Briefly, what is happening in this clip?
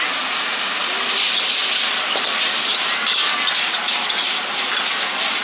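Wok stir-frying over a high gas flame: a steady sizzle and burner hiss, broken by quick runs of metal clicks and scrapes as a ladle works against the wok.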